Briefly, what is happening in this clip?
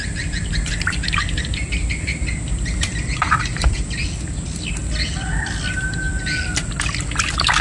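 Water splashing and swishing in a plastic basin as hands rub and wash raw squid.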